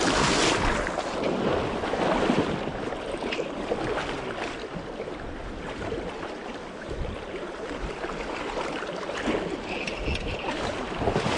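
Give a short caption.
Shallow river current rushing and churning around a wading angler, with wind buffeting the microphone.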